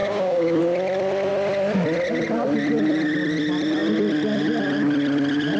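Yamaha sportbike engine held at high revs during a burnout, the rear tyre spinning on the tarmac. The pitch wavers and dips briefly about two seconds in, then holds steady.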